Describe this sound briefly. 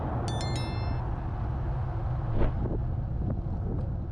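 Wind buffeting the microphone over the rumble of a road bike's tyres on tarmac while riding.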